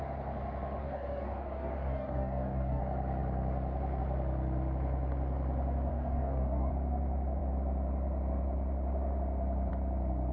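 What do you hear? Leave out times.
Engine of a lifted Jeep Cherokee monster truck on huge tyres running steadily as it drives through snow.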